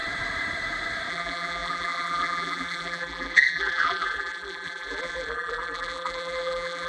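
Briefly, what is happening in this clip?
Electric go-kart motor whining steadily from onboard, its pitch rising and falling slowly with speed, over tyre and road noise.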